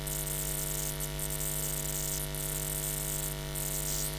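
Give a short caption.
Steady electrical hum and hiss from the recording setup.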